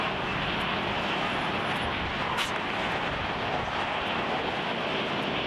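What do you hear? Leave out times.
Four-engined Airbus A380 jet airliner on the ground, its jet engines running with a steady rushing noise.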